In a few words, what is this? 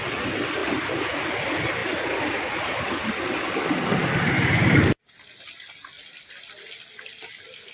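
stream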